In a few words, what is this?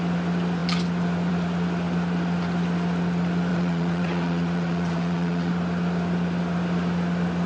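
machine hum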